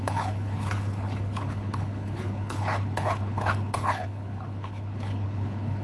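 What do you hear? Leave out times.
Metal spoon stirring and scraping a thick spinach curry in a stainless steel frying pan, with repeated clinks of spoon on pan, over a soft sizzle and a steady low hum.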